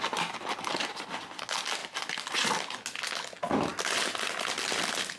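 Cardboard blind box flaps being opened, then the foil blind bag inside crinkling loudly as it is slid out and pulled open by hand, in irregular clusters.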